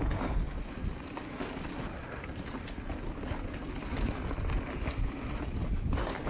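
Mountain bike rolling fast down a dirt trail covered in dry leaves: tyres running over leaves and dirt, with the bike knocking and rattling over the bumps and wind buffeting the microphone. A louder cluster of knocks comes near the end.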